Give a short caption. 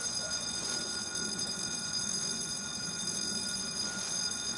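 Level-crossing warning bell ringing steadily as the crossing activates.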